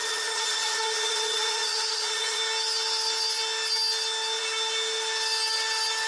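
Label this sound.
router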